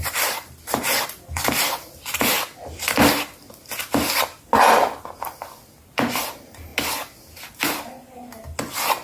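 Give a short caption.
Chef's knife cutting red pepper on a cutting board.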